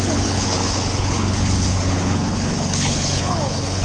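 Steady rushing noise and low hum of a bike ride in motion, with wind on the microphone; a faint voice about three and a half seconds in.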